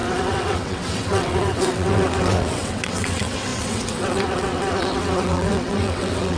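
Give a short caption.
Insects buzzing: a wavering hum that fades and returns several times.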